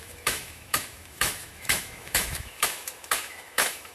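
Folding military shovel chopping into woody undergrowth: sharp, even strikes about two a second, around nine in all.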